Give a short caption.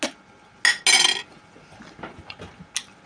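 A metal spoon scraping and clinking against a ceramic plate, with chewing and mouth sounds in between.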